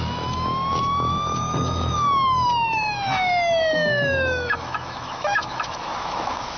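A single siren-like wail that rises slowly, then falls steadily in pitch over a couple of seconds. A few sharp knocks follow near the end.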